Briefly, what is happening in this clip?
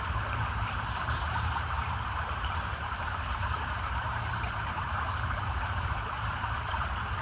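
Steady outdoor ambience beside a creek.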